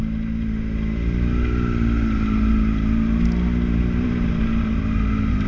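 Suzuki V-Strom 650's V-twin engine running at fairly steady revs while pulling up a dirt trail, the pitch drifting gently up and down, with wind noise over it.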